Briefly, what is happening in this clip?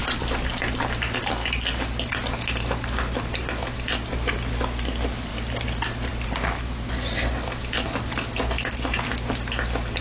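Close-miked chewing of thick-cut raw salmon sashimi: many small wet mouth clicks, with the occasional tap of chopsticks against dishes, over a steady low hum.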